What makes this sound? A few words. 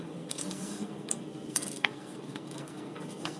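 screwdriver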